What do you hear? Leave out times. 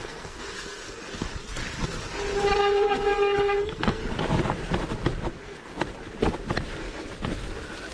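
Mountain bike riding over rough trail: a steady rush of wind and tyre noise with frequent rattles and knocks from the bike.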